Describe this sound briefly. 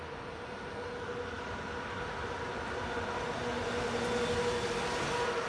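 Locomotive-hauled passenger train approaching and running past close by: a steady rumble of wheels and carriages, growing louder as it passes.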